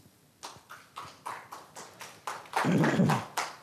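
Light, scattered applause from a small audience, individual claps heard one by one, loudest about three seconds in.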